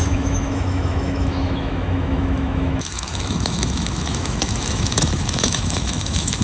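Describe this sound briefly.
Wood campfire crackling, with a handful of sharp pops from the burning logs. In the later part, faint repeated bird calls are heard in the background.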